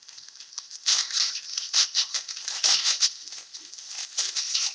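Small plastic bags of diamond-painting drills crinkling as they are handled, in irregular bursts of crackles starting about a second in.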